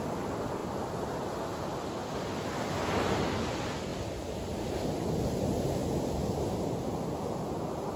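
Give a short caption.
Surf breaking on a sandy beach.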